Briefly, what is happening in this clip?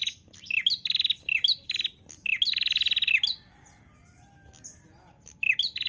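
Caged female prenjak calling in rapid bouts of sharp, high chirps, with short pauses between the bouts.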